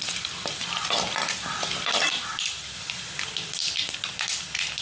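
Mustard seeds spluttering in hot oil in a kadai: irregular sharp pops over a light sizzle, with a spoon stirring in the pan. The popping is the sign that the oil is hot enough and the tempering is ready for the next spice.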